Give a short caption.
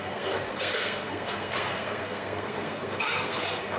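Scattered clinks and clatter of dishes and metal utensils on stainless-steel kitchen counters: a handful of short, sharp knocks.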